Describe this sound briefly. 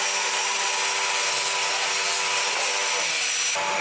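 Electric angle grinder running on stainless-steel pipe.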